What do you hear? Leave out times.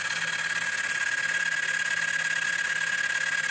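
A low rumble.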